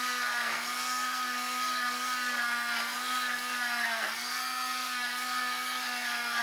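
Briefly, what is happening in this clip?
Oscillating cast saw with vacuum dust extraction, cutting through a fiberglass arm cast. A steady high motor whine that dips briefly in pitch a few times as the blade presses into the cast.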